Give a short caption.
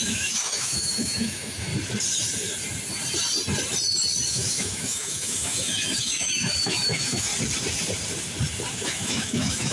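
Freight train of open gondola wagons rolling past close by: a steady clatter and rumble of steel wheels over the rail joints, with a few brief high-pitched wheel squeals.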